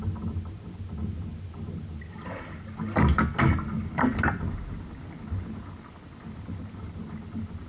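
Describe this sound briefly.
Muffled water and handling noise picked up by an underwater camera.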